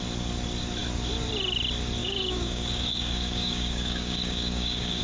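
Crickets chirping in a steady, pulsing night chorus, with two short higher trills about one and a half and two and a half seconds in, over a faint low steady hum.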